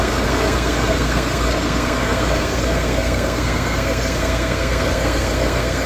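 Cabochon grinding machine's electric motor and wheels running steadily, unloaded, with a constant hum.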